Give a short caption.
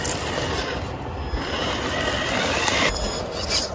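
Traxxas TRX-4 Defender RC crawler's electric motor and geared drivetrain whining as it crawls, with its tyres crunching and scraping over rocks and pine needles.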